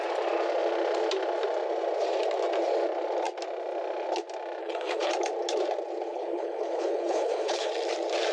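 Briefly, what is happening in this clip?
Handling noises: repeated clicks, knocks and rattles of a cup, its lid and other things being picked up and set down, over a steady muffled hum.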